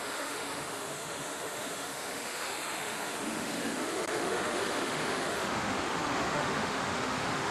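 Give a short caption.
Loud, steady roar of jet engines at high power on a carrier flight deck, as F/A-18 Super Hornets run up and launch.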